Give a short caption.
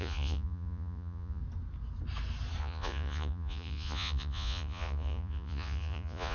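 Pages of an oversized hardcover Artist's Edition art book being turned by hand: several paper swishes and rustles with a few light taps, over a steady low hum.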